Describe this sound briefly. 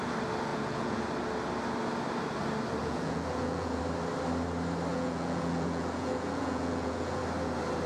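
Heavy vehicle engine running steadily in a tunnel, a loud continuous drone whose pitch drifts slightly.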